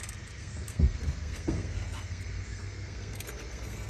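Gas grill's stainless steel lid lifted open, with a sharp knock about a second in and a lighter one shortly after, over a steady low hum.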